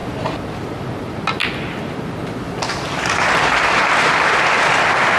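Two sharp clicks of snooker balls being struck, close together, about one and a half seconds in. From about halfway the audience applauds, fading near the end.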